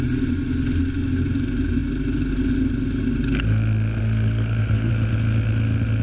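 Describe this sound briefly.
Predator 212 single-cylinder four-stroke engine running under load, driving the vehicle's wheels through the chain transmission with the dog clutch engaged, with drivetrain clatter.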